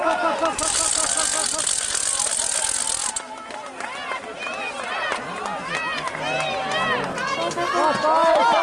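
Spectators cheering and shouting encouragement, many short rising-and-falling shouts overlapping, loudest near the end. A hiss of high noise runs from about half a second in to about three seconds in.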